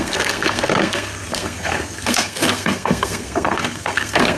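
Clear plastic blister packaging crinkling and crackling as it is peeled and pulled by hand, in irregular sharp snaps.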